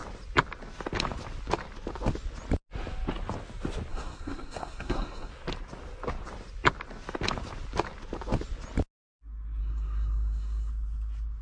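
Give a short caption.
Footsteps of a hiker walking down a mountain path, a steady run of step impacts, broken by brief silent gaps where short clips are cut together.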